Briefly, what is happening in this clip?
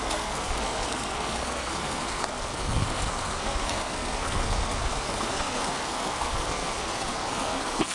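Steady rushing of running water.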